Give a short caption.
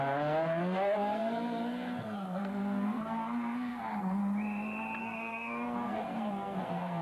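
Rally car engine revving hard, its note rising and falling several times as the driver lifts off and accelerates again.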